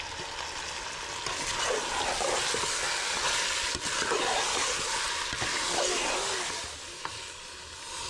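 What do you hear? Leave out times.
Food frying and sizzling in a pan while it is stirred, with irregular scraping strokes over the steady sizzle.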